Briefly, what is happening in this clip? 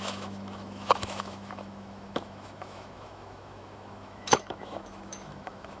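Scattered clicks and knocks of a video camera and tripod being handled.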